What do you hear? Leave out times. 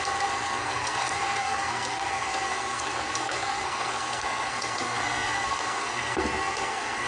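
Electric stand mixer running steadily with its flat beater churning a thick batter as beaten egg whites are mixed in, a constant motor hum with a few sharp clicks now and then.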